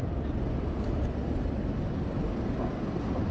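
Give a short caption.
City street traffic: a steady hum of passing vehicles.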